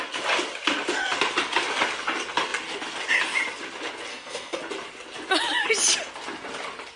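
Several puppies scrambling at plastic food bowls on a tiled floor: a busy run of clicks and clatter from claws, bowls and kibble.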